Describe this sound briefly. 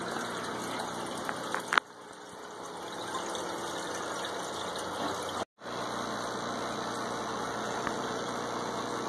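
Aquarium filter running: a steady rush of moving water over a low motor hum. A couple of sharp clicks stand out.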